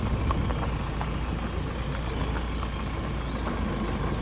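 A car driving slowly over a badly broken road of loose gravel and exposed stones: a steady low rumble of the tyres and body, with scattered sharp clicks of stones under the wheels.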